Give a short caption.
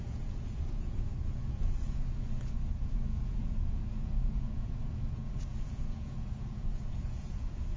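Golden Dragon coach bus heard from inside the passenger cabin while under way: a steady low rumble of engine and road noise.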